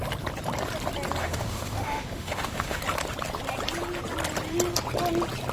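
A crowd of koi splashing at the pond surface as they jostle for food: a dense, irregular patter of small wet splashes and pops.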